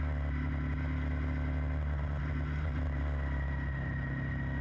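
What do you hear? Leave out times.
Quarter midget race car's small single-cylinder engine running at race speed, heard from on board.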